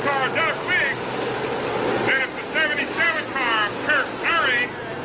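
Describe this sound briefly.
Dirt late model race cars running around the track in a steady engine drone. Over it, an announcer's voice comes from the track loudspeakers in short phrases with pauses, too unclear to make out words.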